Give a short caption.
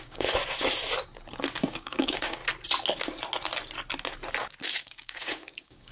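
Close-miked wet chewing, crunching and biting of soy-sauce-marinated raw crab, with many small cracks and clicks as the shell and legs are bitten and sucked.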